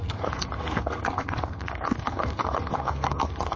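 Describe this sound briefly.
Staffordshire bull terrier gnawing on a raw pork trotter.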